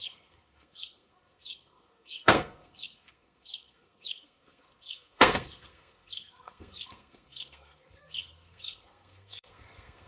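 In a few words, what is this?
firewood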